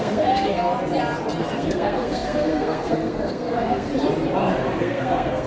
Soundscapes > Urban
Cinema full of teenagers
Just a buncha yapping in a big room
yapping, talking, ambience, loud, voices, room, people, theater, yap, cinema